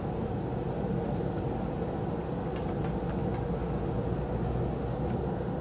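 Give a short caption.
Fan heater running: a steady low hum and whir of its fan, with a few faint light ticks.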